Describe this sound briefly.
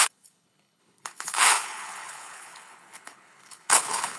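Handfuls of small plastic beads and acrylic gems clattering across a laminate floor, played in reverse: about four rattling clatters, some swelling up and cutting off sharply.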